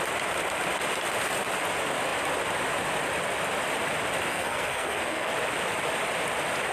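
Steady rushing of a swollen, fast-flowing river.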